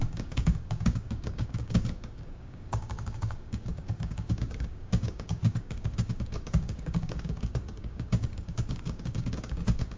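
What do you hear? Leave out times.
Typing on a computer keyboard: a fast, uneven run of key clicks.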